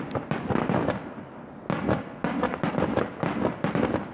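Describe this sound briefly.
Daytime aerial fireworks.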